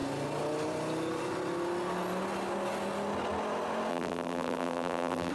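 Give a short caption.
Interior sound of a heavily tuned Volvo 850 T5-R at speed: its turbocharged inline five-cylinder engine climbs and falls in pitch again and again through gear changes and corners, over constant road and wind noise in the cabin.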